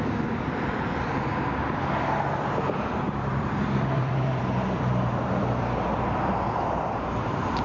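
A 1970 Corvette's matching-numbers 350 V8 idling through side exhaust pipes, a steady running sound with a low hum that strengthens around the middle.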